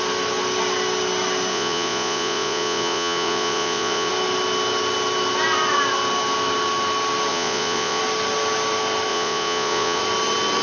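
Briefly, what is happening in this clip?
Hoover WindTunnel Max upright vacuum cleaner running steadily with a whine as it is pushed over a carpet strewn with shreds.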